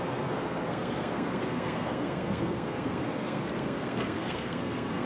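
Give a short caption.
A wooden bookshelf being handled out of a metal dumpster.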